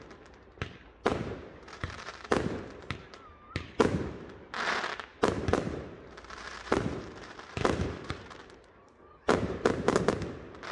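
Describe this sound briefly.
Fireworks display.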